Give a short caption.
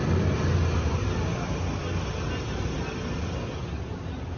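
Radiator Springs Racers ride vehicle rolling along its track.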